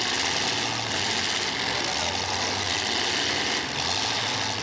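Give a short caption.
Several race car engines running hard together, the pitch rising and falling as the cars go by and lap the track.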